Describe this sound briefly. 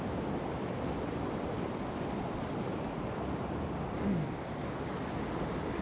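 Rushing water of a mountain creek running high, a steady dense rush.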